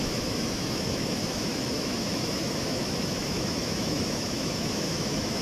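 Flash-flood water rushing over rapids in a forest stream: a steady, unbroken rush of white water.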